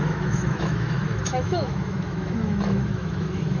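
Steady low rumble of an idling car heard from inside its cabin, with faint muffled talk from outside.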